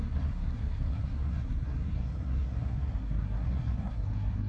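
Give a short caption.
Motorcycle engine running while riding on a gravel road, under heavy low wind rumble on the camera microphone.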